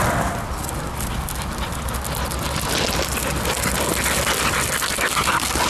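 A white setter hunting dog running through dry stubble close by. A quick patter of footfalls and rustling grows louder over the last few seconds as it comes near.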